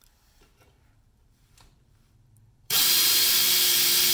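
Small battery-powered electric chainsaw, its motor wired straight from the battery through an on/off switch, switched on about three seconds in and running at full speed with a steady high whir of motor and chain. The direct wiring leaves no variable-speed control, so it runs so fast.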